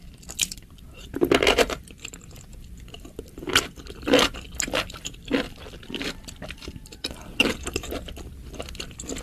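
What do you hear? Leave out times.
Close-miked eating: wet chewing and slurping of shimeji and oyster mushrooms and meatball in a thick spicy sauce, with a fork scraping and clinking in the glass bowl. Short clicks and smacks run throughout, with several louder wet slurps.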